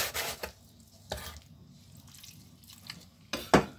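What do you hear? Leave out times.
Kitchen knife slicing raw chicken into strips on a wooden cutting board.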